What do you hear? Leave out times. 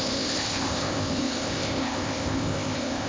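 Outdoor street ambience: a steady wash of noise with a constant low hum and faint distant voices.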